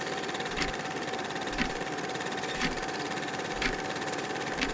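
Record-style surface noise: a steady hiss and a faint steady hum, with a soft click about once a second.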